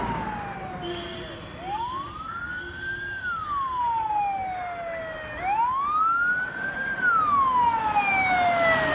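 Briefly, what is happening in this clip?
A vehicle siren wailing.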